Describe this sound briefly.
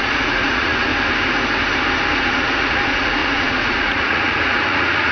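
Tugboat engine running steadily, a loud drone with several steady tones.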